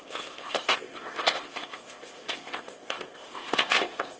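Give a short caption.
A folded paper CD booklet rustling and crinkling as it is unfolded and folded back, with scattered small clicks and taps.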